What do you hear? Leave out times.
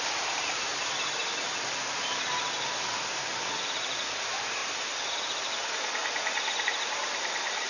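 Steady rush of falling water from a waterfall, with faint high chirps scattered over it.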